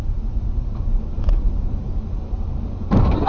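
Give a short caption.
Steady low rumble of a car on the move, engine and road noise heard from inside the cabin.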